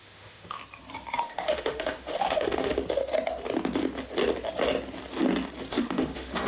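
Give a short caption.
Close-up crunching of hard, clear ice cubes being bitten and chewed.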